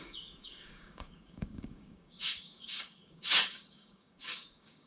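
Four short hissing squirts of ether starting fluid from an aerosol can, sprayed at a diesel tractor engine as a starting aid; the loudest comes about three and a half seconds in.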